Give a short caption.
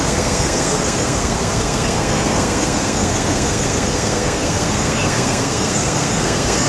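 Steady rush of a shallow rocky stream, with faint voices in the background.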